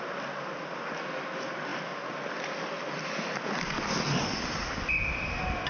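Ice hockey play around the goal: skates scraping and carving the ice and sticks clattering in the rink, with a short high steady tone about five seconds in.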